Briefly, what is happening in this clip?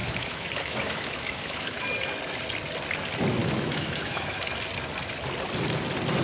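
Fountain water splashing steadily into a large granite basin.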